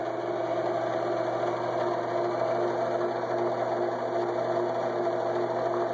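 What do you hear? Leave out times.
Shopsmith jigsaw running smoothly on a belt drive with cast iron pulleys, a steady even mechanical hum.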